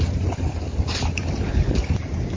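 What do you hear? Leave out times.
Wind buffeting the microphone outdoors by the sea: a steady, noisy low rumble.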